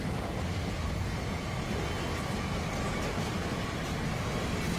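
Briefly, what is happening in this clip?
Covered hopper wagons of a freight train rolling past close by, a steady rumble of wheels on rail with faint clicks over the joints.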